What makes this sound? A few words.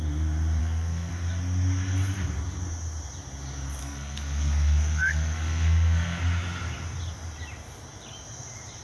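rumble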